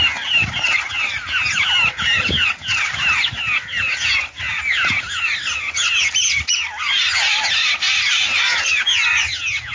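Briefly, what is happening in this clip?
Babblers chattering, a dense run of harsh, rapid call notes one after another.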